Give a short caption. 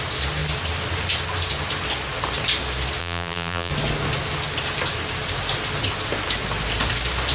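Steady heavy rain on foliage, with many sharp close drops pattering throughout.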